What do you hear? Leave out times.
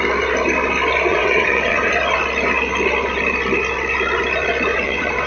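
Sonalika DI-750 III tractor's diesel engine working hard under load, pulling a double disc harrow through loose soil, with the noise of the harrow being dragged along.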